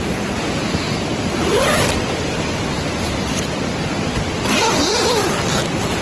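Tent zipper pulled in two short strokes, about one and a half seconds in and again about four and a half seconds in, over a steady background hiss.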